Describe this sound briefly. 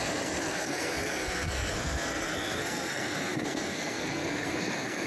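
A small brook running between snowbanks, a steady rush and gurgle of flowing water.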